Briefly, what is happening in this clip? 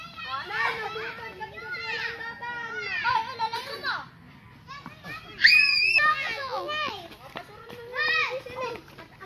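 Children's high voices calling and chattering as they play.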